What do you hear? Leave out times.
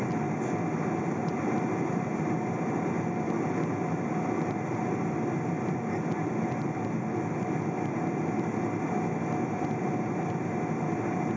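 Steady cabin noise inside a Boeing 777-200 climbing after takeoff: the jet engines' drone and rushing airflow, with a steady mid-pitched hum held at one note.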